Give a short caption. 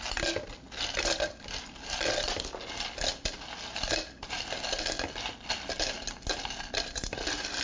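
Ice cubes clinking against the sides of a tall glass pitcher of water as it is stirred with a long spoon: irregular light clinks and knocks.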